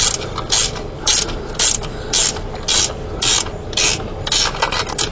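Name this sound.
ratchet wrench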